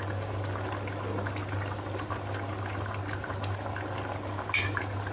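Thin coconut-milk spice broth simmering around a whole chicken in a wok, a steady bubbling over a constant low hum. A single sharp clack sounds near the end.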